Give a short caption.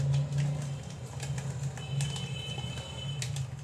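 Metal spoon stirring a thick yogurt-and-spice marinade in a plastic bowl, scraping and clicking against the bowl's sides many times in quick succession, over a steady low hum.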